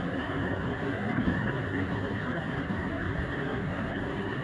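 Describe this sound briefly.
Geared steam locomotive and its train running steadily, heard from aboard: a continuous din of engine working and the rumble of the cars on the track.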